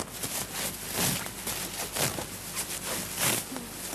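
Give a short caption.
Tall dry grass and weeds being grabbed and torn up by hand.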